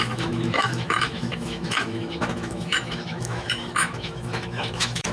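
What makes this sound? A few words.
angle grinder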